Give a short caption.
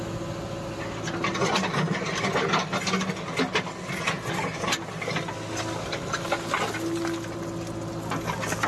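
JCB 3DX backhoe loader's diesel engine running steadily under working load.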